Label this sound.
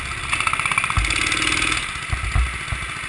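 kart engine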